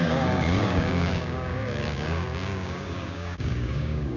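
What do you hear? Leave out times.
Several off-road dirt bike engines revving hard at once, their pitch rising and falling in uneven surges as the riders fight for grip on a deep mud climb. The engines are under heavy load with the rear wheels spinning in the mud.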